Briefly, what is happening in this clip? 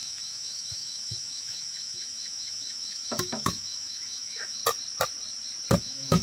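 Machete chopping a bamboo stake: irregular sharp knocks of the blade biting into the bamboo, some in quick pairs.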